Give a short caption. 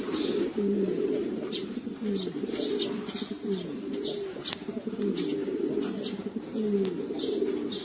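A flock of domestic pigeons cooing together, many low burbling coos overlapping without a break, with scattered sharp clicks throughout.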